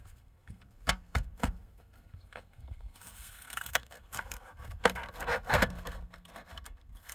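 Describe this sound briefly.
Thin sheet-metal stovepipe sections clinking, knocking and scraping against each other as they are twisted and pushed together by hand.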